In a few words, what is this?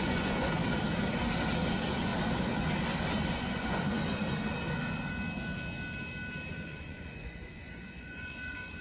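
freight train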